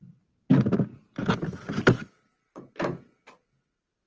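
Close thumps, knocks and rubbing from a camera being handled, turned and set in place, in three bunches about a second apart.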